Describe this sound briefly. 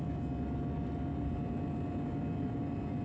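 Jet airliner's engines running, heard from inside the passenger cabin: a loud, steady roar with a steady whine over it.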